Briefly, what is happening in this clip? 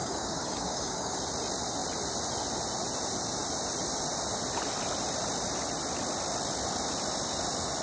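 Steady rushing noise of flowing river water, with no distinct splashes.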